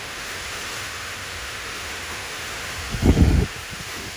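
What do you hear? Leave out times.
Steady rain falling into a shallow puddle, an even hiss of drops striking the water surface.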